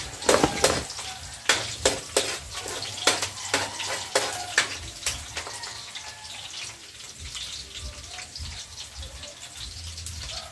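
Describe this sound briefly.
Metal spatula scraping and knocking against a steel wok while garlic and onion sauté, with light sizzling.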